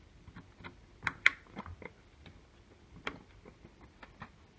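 Irregular small plastic clicks and taps as the plastic frame of a car odometer LCD is fitted back together by hand. The loudest two come close together about one and a half seconds in, with another sharp click near the middle.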